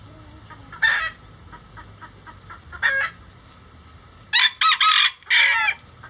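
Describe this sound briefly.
Bantam chickens clucking.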